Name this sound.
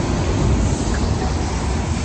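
bus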